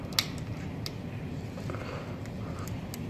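A few faint clicks and taps of a burnt plastic HD DVD disc being handled and turned over on a hard surface, the sharpest click about half a second in, over a steady low hum.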